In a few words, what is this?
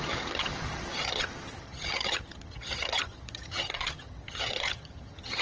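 knife cutting wood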